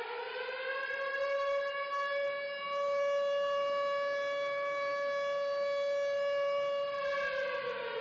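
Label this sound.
siren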